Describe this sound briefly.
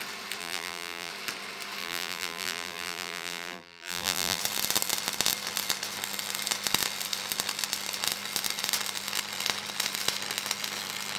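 Electric arc welding on a steel square-tube frame: the steady crackling sizzle of long weld beads, stopping briefly a few times.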